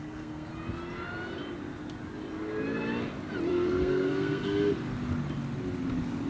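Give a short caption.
Ford Mustang engine revving up and easing off again and again as the car is driven hard through an autocross cone course.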